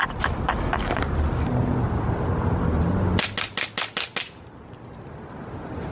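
BB pistol fired in quick succession: six sharp cracks in about a second, starting about three seconds in, emptying the clip. A few lighter footsteps on dry dirt come first.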